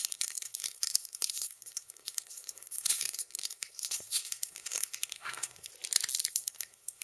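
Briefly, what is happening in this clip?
Foil wrapper of a Pokémon booster pack being crinkled and torn open by hand: a continuous run of sharp, irregular crackles and rustles.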